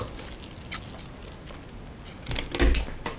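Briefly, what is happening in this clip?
Scissors snipping flower stems: several sharp snips spread over the stretch, a couple of them in quick clusters.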